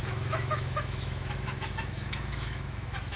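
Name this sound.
engine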